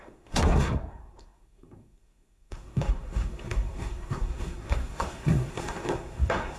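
A door shuts with a loud thunk about half a second in. After a short pause comes a run of soft, regular footsteps down wooden stairs.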